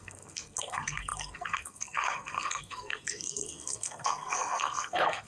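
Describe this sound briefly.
Close-up wet eating sounds: fingers squishing and mixing rice with mutton curry, and chewing, as a dense run of irregular wet clicks and smacks.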